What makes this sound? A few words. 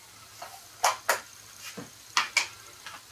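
workshop handling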